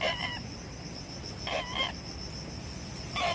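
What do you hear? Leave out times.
Trapped ferret-badger crying in distress: first short squeaks.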